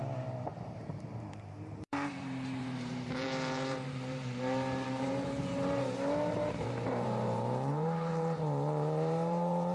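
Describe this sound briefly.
Toyota Corolla AE86 coupe engine revving up and down hard as the car slides sideways through wet corners, the pitch climbing and falling with each throttle blip and shift.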